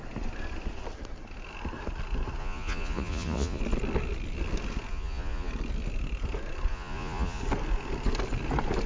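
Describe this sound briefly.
Mountain bike descending a rough downhill trail: continuous clatter and rattle of tyres, chain and frame over dirt and rocks, with many sharp knocks.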